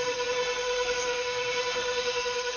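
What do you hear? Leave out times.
Lathe motor running with a steady whine while sandpaper is held against a spinning wooden handle blank, adding a hiss.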